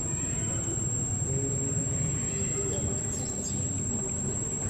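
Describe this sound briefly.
Insects shrilling outdoors in one steady, unbroken high-pitched tone, with faint distant voices underneath.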